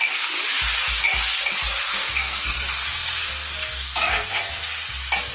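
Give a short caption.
Curry chicken sizzling in a pan as it is stirred.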